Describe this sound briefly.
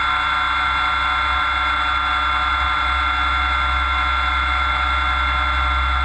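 Onboard sound of a Mikado Logo 600 SX electric model helicopter in flight, picked up by a camera bolted to its frame. A steady, high-pitched motor and gear whine runs over the low drone of the main rotor.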